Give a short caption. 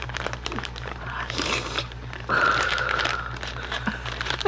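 Crunching of crisp snack chips (Nova multigrain chips) being bitten and chewed, mixed with the crinkling of their foil snack bags, close to the microphone. Many sharp crackles run throughout.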